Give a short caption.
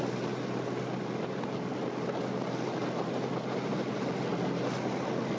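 Armoured military vehicle's engine running steadily as it drives, heard from on top of the hull with wind noise on the microphone.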